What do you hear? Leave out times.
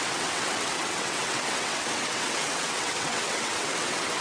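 Mountain stream cascading over rocks, a steady, even rush of water.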